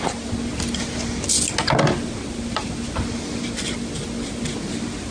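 Light clicks and knocks of small objects being handled on a tabletop, with a short louder clatter about one and a half seconds in, over a faint steady low hum.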